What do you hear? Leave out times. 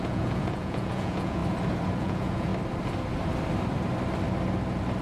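Medium bus's engine and road noise heard from inside the cabin while driving, a steady loud drone with a low engine hum.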